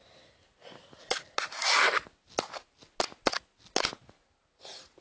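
Sharp clicks and snaps from a toy double-barrel shotgun's mechanism as it is worked and fired, about six unevenly spaced over three seconds. A short rustle comes after the second.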